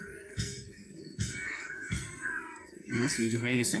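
A man's voice speaking near the end, the loudest sound. Before it, a few faint short sounds, roughly one every half second to second.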